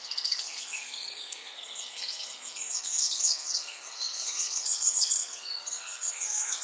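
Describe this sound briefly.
Small birds chirping and singing in short, rapid trills, one call after another.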